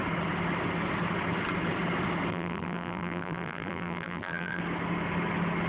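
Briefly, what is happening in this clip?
Heavy crane engine running steadily under load while hoisting a rooftop air-conditioning unit.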